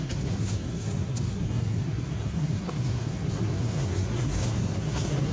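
Low, steady rumble of wind buffeting the microphone, with a few light rustles and clicks of dry leaves over it.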